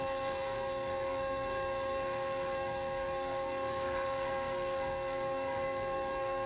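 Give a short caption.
A steady hum made of several even tones, unchanging throughout.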